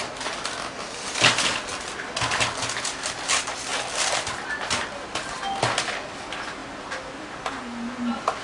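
Plastic packaging being handled as a toy RC helicopter and its remote control are pulled from the box's insert tray: irregular clicks, crinkles and small knocks.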